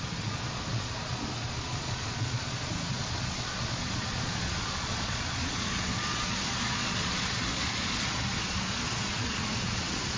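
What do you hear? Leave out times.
Märklin model trains running on metal M-Track, a steady rolling rush of small metal wheels on the rails with a low hum underneath.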